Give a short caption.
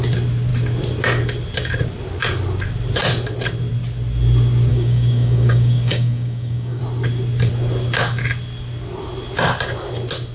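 Lock pick working the pins inside a brass padlock under tension: small, irregular metallic clicks and taps as the pick lifts and drops the pins. A low steady hum runs underneath.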